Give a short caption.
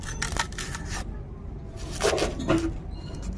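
An onion being peeled against a boti blade: its dry, papery skin is scraped and torn off in a series of short, crisp strokes.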